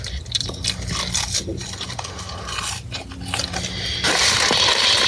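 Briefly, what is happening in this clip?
A person chewing French fries close to the microphone, with wet mouth sounds and small clicks.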